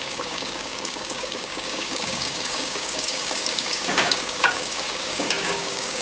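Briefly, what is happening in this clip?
Dough pastries stuffed with fish choka deep-frying in hot oil in a pot.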